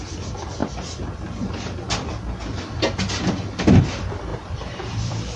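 Knocks and light clatter of sprayed MDF cabinet panels being handled on a workbench, with one louder thump a little over three and a half seconds in.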